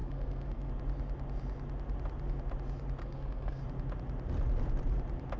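Steady road and engine rumble heard from inside a car cruising at about 55 km/h, with a few faint ticks and a brief louder low rumble about four and a half seconds in.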